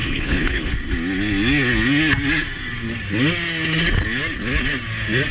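Husqvarna 125 two-stroke motocross bike's engine, heard from a camera on the bike while being ridden, revving up and easing off repeatedly. Its pitch climbs sharply at the start, wavers up and down, drops back about halfway, then climbs sharply again twice.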